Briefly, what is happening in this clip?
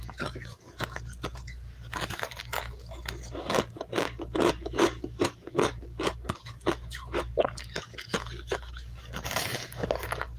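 Close-miked biting and chewing of powdery refrozen matcha ice.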